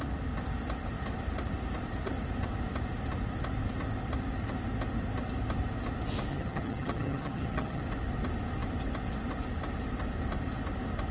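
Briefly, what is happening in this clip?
Steady car engine hum and cabin noise, heard from inside the car.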